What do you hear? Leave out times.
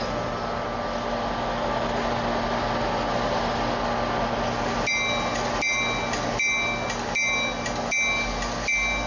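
Commuter train rolling slowly into a station with a low, steady rumble.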